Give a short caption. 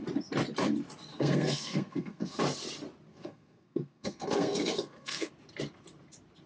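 Small objects and art supplies being handled and rummaged through, with rustling and sharp clicks and clatters in three bursts separated by short pauses.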